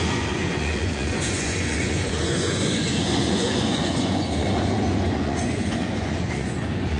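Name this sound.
freight train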